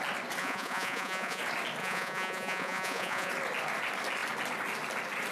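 Audience applauding steadily, many hands clapping at once, after a ceremonial cake-cutting.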